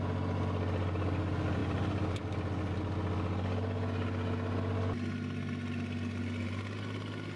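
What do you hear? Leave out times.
SAME Laser 110 tractor's air-cooled diesel engine running steadily as the tractor drives.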